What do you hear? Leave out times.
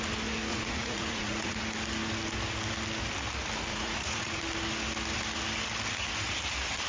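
A long string of model covered hopper cars rolling past on sectional track, their wheels making a steady, rapid clicking rattle.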